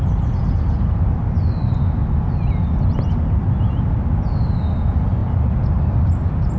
Washington Park, South Doctor Martin Luther King Junior Drive, Chicago, IL, USA - Summer Walk 2
Recorded with Zoom H2. Recording of interactive soundwalk.
Illinois, United States of America, 18 June 2011, 14:15